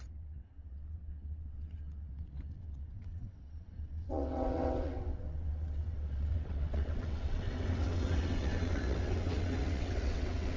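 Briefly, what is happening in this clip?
Diesel freight train approaching.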